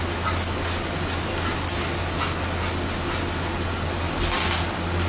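A small pet dog moving about, its collar tags giving a few light jingling clinks over a steady low hum.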